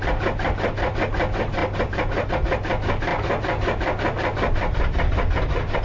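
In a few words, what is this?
engine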